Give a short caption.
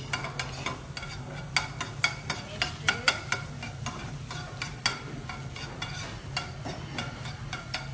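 A metal ladle stirring scrambled eggs in a frying pan over a gas burner, scraping and clinking against the pan in quick irregular strikes, with frying sizzle and a steady low hum underneath.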